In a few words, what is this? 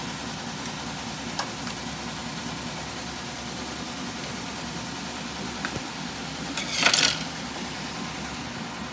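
embroidery machine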